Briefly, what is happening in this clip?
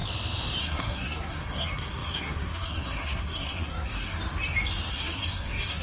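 Outdoor ambience.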